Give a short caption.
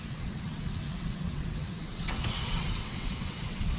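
Marinated goat pieces sizzling on the grate of a hot charcoal grill as they are laid on one after another.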